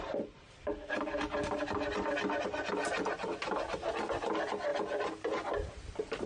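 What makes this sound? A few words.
wood rasping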